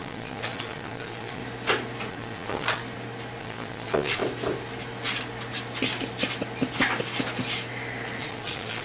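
White cockatoo's claws tapping and clicking on a wooden tabletop as it struts and dances. The taps come singly at first, then in a quick irregular flurry in the middle, over a steady low hum.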